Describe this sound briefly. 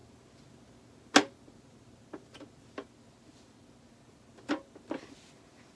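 Clicks and knocks of a small plastic pet tank with a vented lid being handled.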